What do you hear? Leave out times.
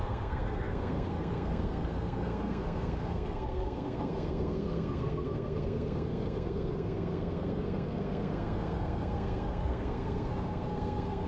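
Racing kart engine heard from the driver's seat, running hard at speed, its note slowly rising and falling as the kart brakes and accelerates through corners.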